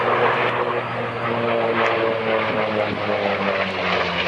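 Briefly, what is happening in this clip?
Corsair fighter's propeller engine running at takeoff power through its takeoff run.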